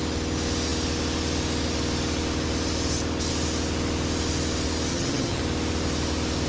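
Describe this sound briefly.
Compressed-air spray gun hissing as it sprays paint, with a few short breaks.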